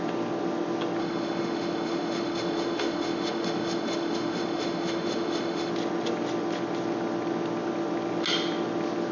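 Small screws being fastened into the top ring of a Turin DF83 espresso grinder by hand: a run of faint quick ticks, about four a second, then one sharp click near the end, over a steady low hum.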